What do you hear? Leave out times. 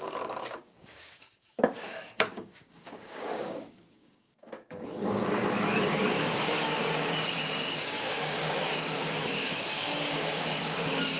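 Irregular scraping strokes of a knife paring hardwood, with wooden pieces rubbing and knocking as a cross brace is fitted.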